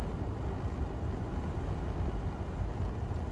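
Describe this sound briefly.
Steady low rumble of a car travelling at highway speed, heard from inside the cabin: road and engine noise.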